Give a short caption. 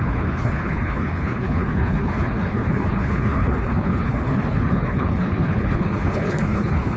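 Steady road traffic rumble.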